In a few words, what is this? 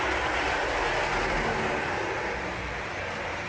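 model train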